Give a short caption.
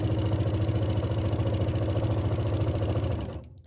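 Singer Quantum Stylist 9960 domestic sewing machine with a walking foot stitching a quilt at a steady speed, the motor humming under the rapid needle strokes.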